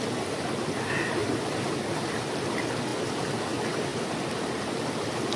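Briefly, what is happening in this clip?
Shallow rocky forest stream flowing with a steady rushing babble.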